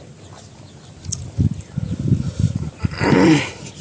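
An animal calls once, a short cry falling in pitch about three seconds in, after a run of low, rough sounds.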